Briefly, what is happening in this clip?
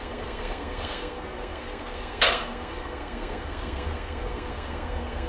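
Paintbrush strokes brushing paint onto wooden stair risers: a steady scratchy swishing in quick repeated strokes.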